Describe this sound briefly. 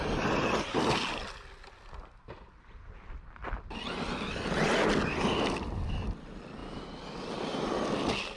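Traxxas E-Revo 2.0 electric RC monster truck driving in bursts over loose sand and gravel: motor whine and tyres churning gravel, rising and falling as it accelerates and slows.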